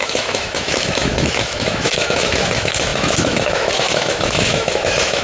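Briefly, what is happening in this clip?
Footsteps through dry leaf litter: a dense, uneven run of small crunches and rustles as the wearer walks.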